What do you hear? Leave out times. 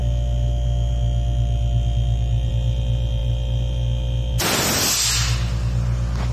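A steady low electrical hum.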